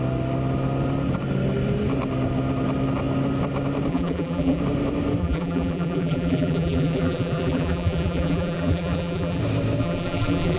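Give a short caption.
A Honda CBR600F4i's inline-four engine under way.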